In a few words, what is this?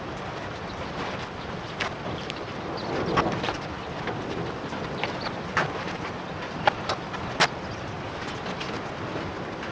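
power drill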